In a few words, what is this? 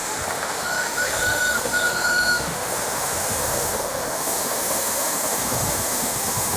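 miniature train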